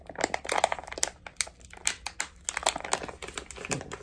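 Crinkly plastic toy packaging crackling in a fast, irregular run as it is bitten and tugged at to tear it open without scissors; the packet holds and does not tear open.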